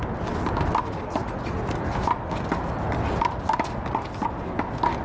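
A handball rally: a rubber handball slapped by hands and smacking off the concrete wall and court in sharp, irregular knocks, mixed with the scuffs and brief squeaks of sneakers on the court.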